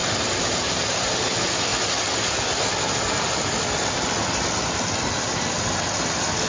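Steady running noise of a machine, a low motor hum under a rushing hiss, as it pumps foam into the pool.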